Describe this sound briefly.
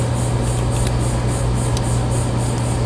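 A steady low hum, with a few light clicks and taps scattered through it.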